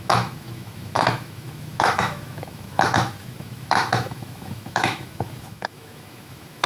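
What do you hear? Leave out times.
Silicone pop-it fidget toy bubbles pressed in by fingers.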